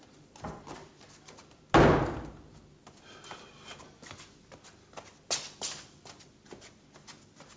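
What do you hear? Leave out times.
Scattered thuds and knocks, with a door banging, as someone moves about a room.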